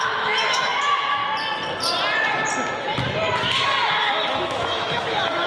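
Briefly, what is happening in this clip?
A basketball dribbled on a hardwood gym floor, with repeated short bounces, under voices of players and spectators calling out in the gymnasium.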